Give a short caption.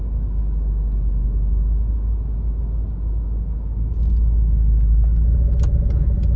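Low, steady rumble of a car's engine and road noise heard inside the cabin, moving slowly in heavy traffic.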